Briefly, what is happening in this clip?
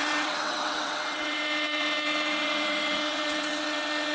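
Table-mounted router running with a steady whine while its bearing-guided profile bit cuts a wooden hammer-handle blank fed past it in a jig, profiling the handle.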